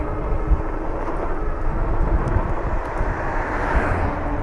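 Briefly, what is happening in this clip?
Wind rumbling on the microphone and road noise while riding a Lectric e-bike.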